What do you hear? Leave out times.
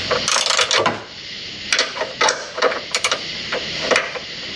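Metal hand tools clinking, knocking and ratcheting against bolts and brackets under a truck, in irregular bursts over a steady hiss.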